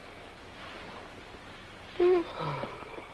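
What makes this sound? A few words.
telephone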